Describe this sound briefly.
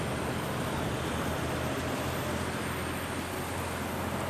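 Road traffic on a hill climb: a heavy haulage truck's diesel engine drones steadily as it pulls uphill with a low-loader, and following vehicles pass close by.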